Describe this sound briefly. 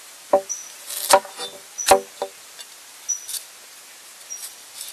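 A heavy cleaver chopping a potato on a wooden chopping board.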